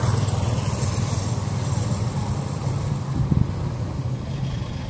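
Kubota DC-105X combine harvester's diesel engine running steadily under load, with a brief louder thump about three and a half seconds in.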